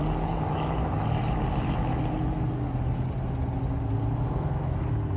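A motor vehicle's engine running at a steady pitch with little change in speed.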